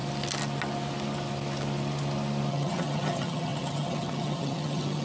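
A steady low motor hum, with a few small clicks about half a second to a second in.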